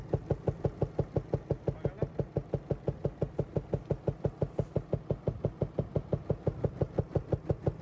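Cummins 6.7 24-valve inline-six diesel idling with a loud, very regular knock, about five to six a second. The knock is the sign of a valve bridge (crosshead) knocked loose in the head after the valves went out of adjustment, on an engine near 500,000 miles that has never had its valves adjusted.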